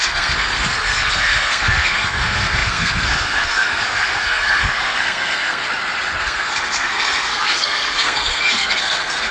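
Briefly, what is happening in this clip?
A large flock of gulls calling all at once, a dense, unbroken din of overlapping cries, with low rumbles coming and going.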